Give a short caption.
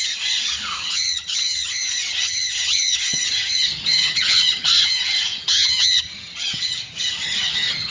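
Many caged parrots, sun conures among them, squawking and screeching at once: a dense run of shrill, overlapping calls with only a few short lulls.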